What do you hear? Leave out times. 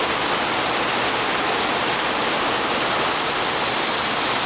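Steady, even rushing noise at a constant level, like air or machinery running.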